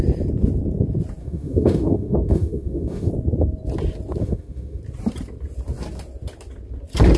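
Wind buffeting the phone's microphone with rustling and handling noise as the camera is carried, fading out, then near the end a single loud thump of a door shutting.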